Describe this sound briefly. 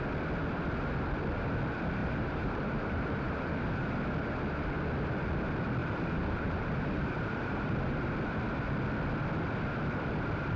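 A 222 quadcopter's motors and propellers heard through its onboard camera's microphone: a loud, steady whine and buzz in flight.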